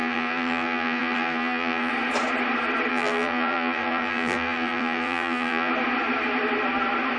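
CB radio receiver putting out steady static with humming tones under it. A few brief clicks break in between about two and four and a half seconds in.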